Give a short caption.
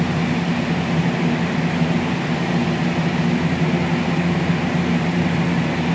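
Steady, unchanging machine hum with hiss: a low drone of several held tones, like a running fan or air-conditioning unit in a room.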